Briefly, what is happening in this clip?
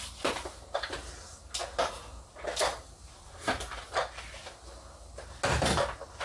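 Light knocks and bumps of household cleaning.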